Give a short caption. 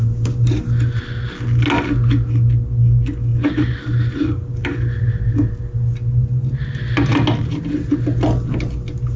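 Light metallic clicks, taps and rattles of a control cable and small fittings being handled and threaded through a scooter's steel frame.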